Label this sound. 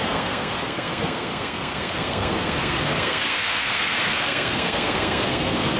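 ocean waves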